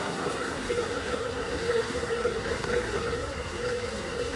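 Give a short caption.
Electric Amtrak Acela Express trainset passing at speed.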